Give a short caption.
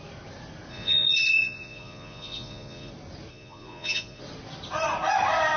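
Sparrows chirping at a feeder.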